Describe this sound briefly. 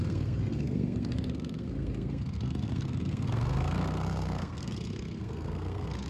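Small engines of modified lawn tractors revving as they drive through mud, the pitch rising and falling with the throttle.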